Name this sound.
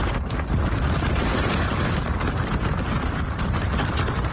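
motorcycle exhaust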